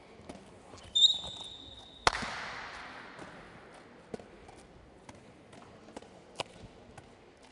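A handball smacking hard about two seconds in, its echo dying away slowly through the hall, after a short high squeak just before it; scattered light ball taps and footfalls follow.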